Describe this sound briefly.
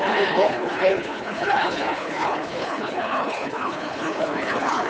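Several voices talking over one another, with no words picked out: the chatter of sideline spectators at a rugby league game.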